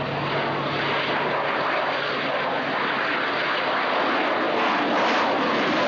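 Jet noise of a Panavia Tornado's twin RB199 turbofans as it flies past slowly with its undercarriage down: a steady rushing roar that grows a little louder in the second half.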